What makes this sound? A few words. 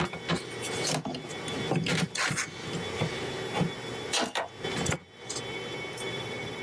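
cable handling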